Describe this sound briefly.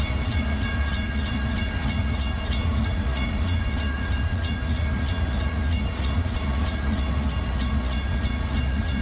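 A railroad crossing bell rings steadily over the low rumble of an approaching freight train.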